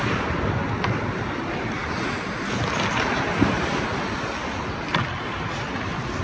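Hockey skate blades scraping and carving across the ice as a steady hiss, with a few sharp clacks, the loudest about five seconds in.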